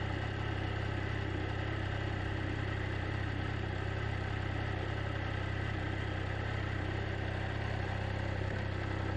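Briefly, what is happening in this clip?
Triumph Trident three-cylinder motorcycle engine idling steadily.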